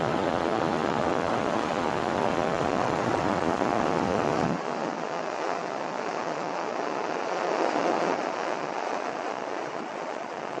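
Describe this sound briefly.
Steady rush of surf breaking on a beach, with wind on the microphone.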